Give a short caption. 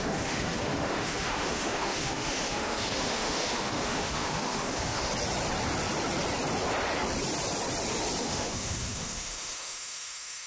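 High-pressure steam jet from a JNX-36 steam cleaning machine blasting an engine cylinder head: a loud, steady rushing hiss.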